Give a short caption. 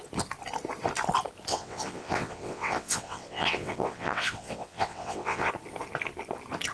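Close-miked chewing of tooth-shaped gummy jelly candies: a steady run of quick mouth clicks and smacks as the gummies are bitten and chewed.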